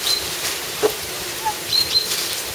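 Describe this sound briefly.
Small flock of hens foraging in grass, faint.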